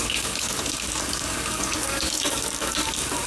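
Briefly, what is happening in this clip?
Thin stream of tap water running into a stainless steel sink and over a plastic ice-pop mould, with a few light clicks. The water is thawing one frozen ice pop so it can be pulled from the mould.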